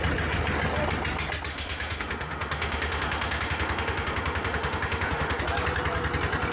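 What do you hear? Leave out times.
Small single-cylinder diesel engine on a concrete mixer running steadily, with a fast, even knocking beat.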